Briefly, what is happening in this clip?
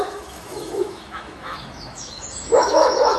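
Kangal shepherd dogs barking.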